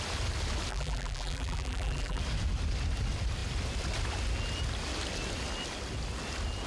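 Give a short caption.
Choppy sea with wind.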